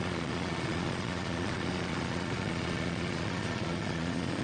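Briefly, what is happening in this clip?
Tractor engine running steadily under load while pulling a Hesston 745 round baler, the baler's pickup and PTO driveline turning as it takes up hay from the windrow.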